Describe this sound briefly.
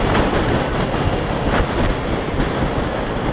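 Yamaha NMAX scooter's single-cylinder engine running at cruising speed, with wind and road noise on the bike-mounted microphone.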